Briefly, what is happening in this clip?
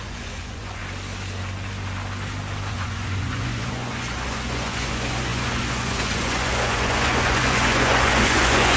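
Kawasaki Mule Pro-FXT side-by-side's three-cylinder petrol engine running as it drives toward the listener, growing steadily louder.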